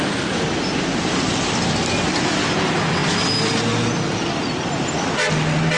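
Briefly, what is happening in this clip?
Busy street traffic, with engines running and vehicles passing steadily.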